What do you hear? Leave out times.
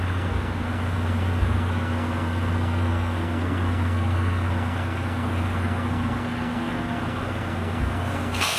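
Steam locomotive C61 20 releasing steam.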